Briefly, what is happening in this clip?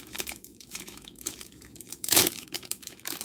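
Thin clear plastic photocard sleeve crinkling as it is handled and pulled open by hand.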